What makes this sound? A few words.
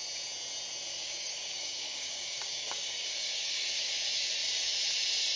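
insects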